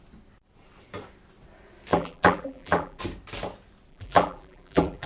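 Knife chopping peppers by hand on a cutting board: a run of sharp chops, about three a second, starting a little over one and a half seconds in after a couple of soft knocks.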